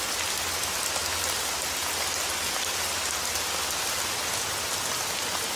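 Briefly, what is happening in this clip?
Steady rain, an even hiss dotted with the small ticks of individual drops hitting a surface.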